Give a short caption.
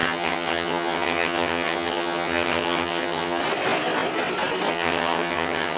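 Radio-controlled crawler truck driving in circles on ice: its small electric motor whirring and its tyres scrabbling over the icy surface, a steady noise.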